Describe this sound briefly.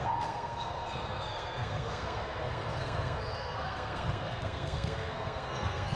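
Indoor volleyball game sounds in a gymnasium: scattered ball hits and short, high shoe squeaks on the court over a steady hall rumble, with indistinct players' voices.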